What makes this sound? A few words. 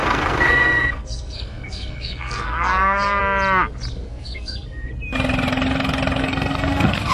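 cow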